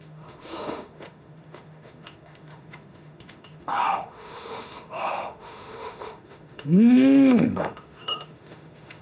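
Metal chopsticks clicking against a ceramic bowl, with short bursts of slurping as black-bean instant noodles are eaten from the bowl. About six and a half seconds in, the loudest sound is a man's drawn-out wordless hum that rises and then falls in pitch.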